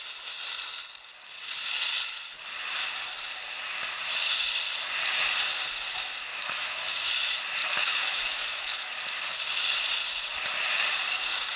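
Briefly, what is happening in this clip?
Skis hissing and scraping over packed snow on a downhill run, swelling and fading with each turn.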